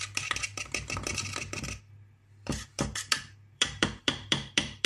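Hand wire whisk beating cake batter in a stainless steel pot, its wires clattering against the metal sides: a fast, dense rattle for about two seconds, a short pause, then separate strokes, settling into about four a second near the end.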